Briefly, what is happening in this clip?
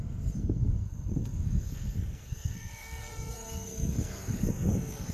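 A radio-controlled 3D stunt helicopter flying, its motor and rotor making a high steady whine that shifts slightly in pitch as it manoeuvres, over an uneven low rumble.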